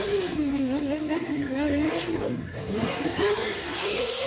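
Sport motorcycle engine revving hard during a burnout, its pitch wavering up and down, then climbing and holding high near the end, with the rear tyre hissing as it spins on the pavement.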